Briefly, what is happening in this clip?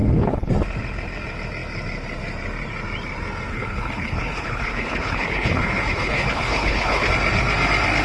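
Tipper truck's diesel engine running.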